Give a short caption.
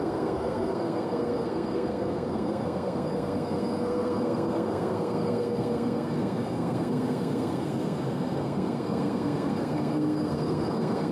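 Class 390 Pendolino electric train pulling away from a platform: a whine from its electric traction motors climbs in pitch as it gathers speed, and wheel and rail noise grows steadily louder.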